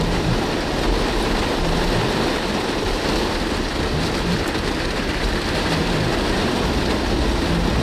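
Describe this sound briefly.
Heavy rain on a moving car, heard from inside: a steady hiss of rain on the roof and windscreen mixed with the rumble of the car and its tyres on the wet road.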